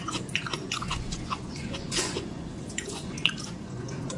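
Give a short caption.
Close-miked chewing of a hand-fed mouthful of rice with chicken skin curry and fried pointed gourd.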